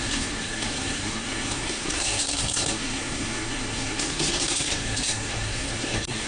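Crinkly rustling and light clicking of Wai Wai seasoning sachets and the dry snack being handled, in two short bursts a couple of seconds apart.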